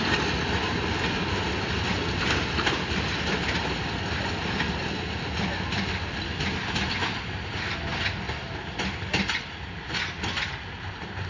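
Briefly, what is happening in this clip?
Passenger coaches rolling past, their wheels clicking over the rail joints. The sound fades steadily as the train pulls away.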